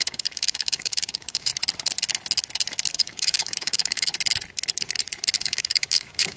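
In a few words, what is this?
handling noise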